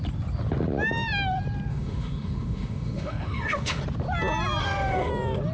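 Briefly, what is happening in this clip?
Several cats meowing, their calls overlapping.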